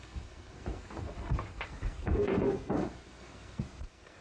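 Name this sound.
laughter and fight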